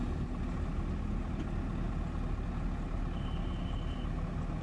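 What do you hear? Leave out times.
Mitsubishi Fuso truck's diesel engine running steadily while its hydraulic jack legs lift the truck's front end.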